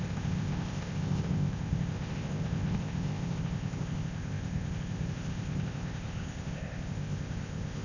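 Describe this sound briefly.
Go-kart engine running steadily at idle close to the microphone, with no revving.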